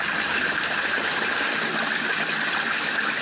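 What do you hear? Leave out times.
Steady splashing of water falling from an outlet pipe into a garden fish pond.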